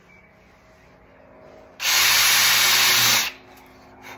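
Cordless drill with a small bit pre-drilling a pilot hole for a hinge screw in soft pine. It runs once, steady and at full speed, for about a second and a half, starting about two seconds in.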